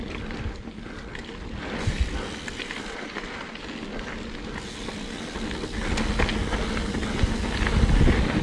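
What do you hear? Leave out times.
Mountain bike riding a dirt trail.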